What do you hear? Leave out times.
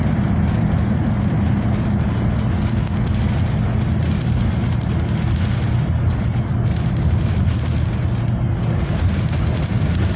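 A bus in motion: its engine and road noise make a steady low drone, with the engine note shifting slightly as it changes speed.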